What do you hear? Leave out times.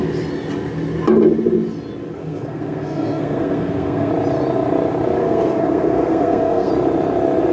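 Steady mechanical hum of a running motor.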